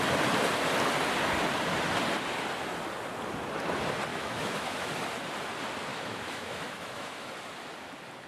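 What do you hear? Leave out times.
Ocean surf: waves breaking and washing in as a continuous rushing noise with slow surges.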